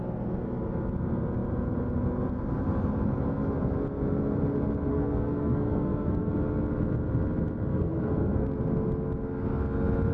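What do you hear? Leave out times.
Yamaha MT-125's single-cylinder four-stroke engine running under way at cruising speed.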